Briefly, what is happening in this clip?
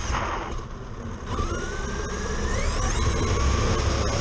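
Onboard sound of a Traxxas Slash RC truck running on a 4S battery: the electric motor and gears whine up and down in pitch with the throttle, over wind rush and tyre noise on the pavement. The whine backs off and drops away briefly a few times.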